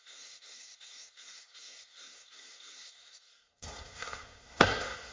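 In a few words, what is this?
metal scraping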